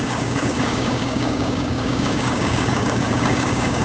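Suzuki outboard motor running steadily at low throttle, a constant hum, with the hiss of river water rushing around the boat.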